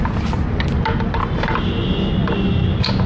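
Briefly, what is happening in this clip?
Scattered light metallic clicks and taps as the brake shoes and return springs of a motorcycle rear drum brake are handled and fitted onto the brake plate, over a low background rumble.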